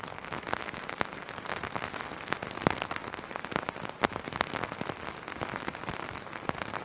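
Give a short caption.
Steady rain falling, with a constant hiss and many close drops ticking sharply.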